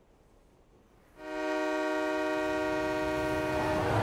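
A train whistle sounding one long, steady blast that starts about one and a half seconds in, after near silence.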